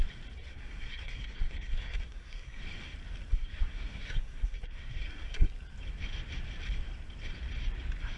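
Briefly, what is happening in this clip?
Skis hissing as they slide over packed snow, with wind buffeting the microphone in an uneven low rumble.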